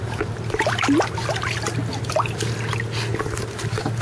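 Pool water sloshing and splashing as a person wades and a puppy paddles at the edge, with small sharp splashes and drips. A few brief squeaky glides come through, and a steady low hum sits underneath.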